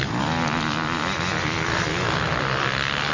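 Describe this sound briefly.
Motocross bikes of the 250–450 cc class racing, their engines revving up and down continuously as the riders accelerate, shift and back off through the track's climbs and turns.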